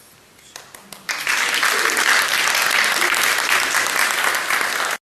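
Congregation applauding: a few scattered claps, then full applause from about a second in, which cuts off abruptly near the end.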